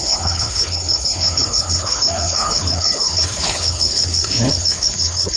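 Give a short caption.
Crickets chirping in a fast, even, high-pitched pulse that runs on without a break.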